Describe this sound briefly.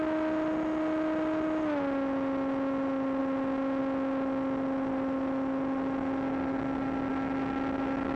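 Electric model plane's brushless motor and propeller running at a steady pitch.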